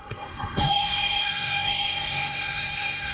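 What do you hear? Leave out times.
Pneumatic air ratchet running: a steady hiss of exhaust air with a held whine.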